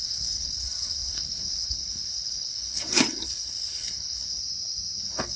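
A steady, high-pitched chorus of crickets chirring in the forest, with a few faint clicks, the loudest about halfway through.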